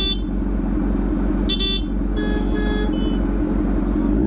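Kawasaki Ninja H2R superbike engine idling steadily, with several short vehicle horn toots over it: one at the very start, then a cluster about two to three seconds in.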